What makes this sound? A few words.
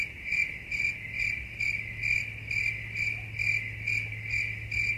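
cricket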